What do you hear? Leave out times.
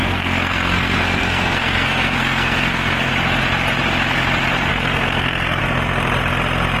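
Ursus C-360 3P tractor's diesel engine running steadily under load while pulling a tine harrow over dry, cloddy soil. It grows louder as the tractor comes closer, with a few sharp knocks along the way.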